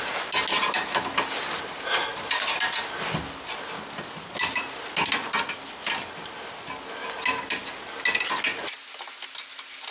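Wrenches clicking and clinking on a rear brake caliper as the caliper bolt is tightened while its slide pin is held with a 17 mm wrench: scattered metal clicks in short runs, thinning out near the end.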